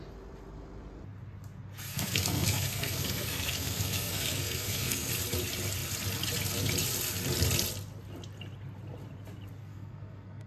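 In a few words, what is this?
water tap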